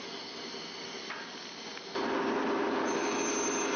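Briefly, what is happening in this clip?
Steady workshop noise.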